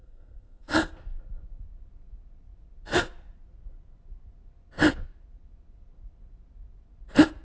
Sound effects > Human sounds and actions
Frightened person exclaiming "Ha!" in a critical moment of fear or surprise. Recorded stereo on ZoomH4.